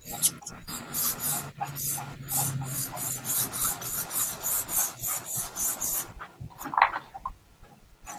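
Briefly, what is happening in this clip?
Pencil graphite scratching across paper.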